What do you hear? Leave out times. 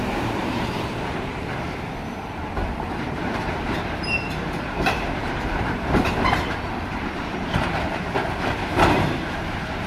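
Hydraulic demolition excavators working on a metal-clad building: steady diesel engine rumble with scattered metallic clanks and crunches of sheet metal and steel being torn and dropped.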